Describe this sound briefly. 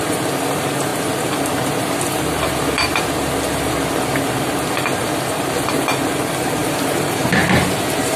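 Onion, garlic and mushrooms frying with a steady sizzle in a non-stick frying pan as flaked tuna is added and stirred in. A scatter of short clicks and knocks from the utensils on the plate and pan.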